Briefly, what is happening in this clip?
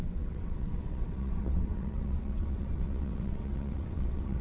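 Steady low road and tyre rumble of a car cruising on a wet highway, heard from inside the cabin.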